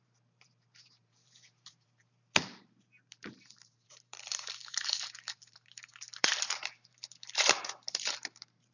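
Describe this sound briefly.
Crinkly wrappers of 2015-16 Upper Deck Series 1 hockey card packs being torn open and crumpled by hand, in two long stretches of rustling.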